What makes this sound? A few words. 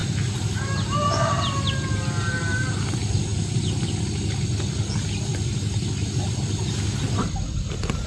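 chicken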